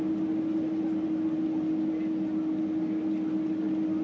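Cabin noise of a Boeing 767-300ER taxiing: the engines at taxi power with a steady drone over the rush of cabin air, and one constant humming tone running through it.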